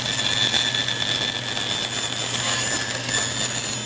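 Bandsaw running steadily while sawing a thin piece of plywood, a steady low hum under a high whine.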